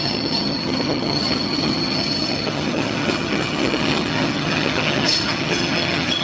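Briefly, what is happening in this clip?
A long freight train of high-sided box wagons rolls steadily past behind a Class 66 diesel locomotive, its wheels rumbling on the rails.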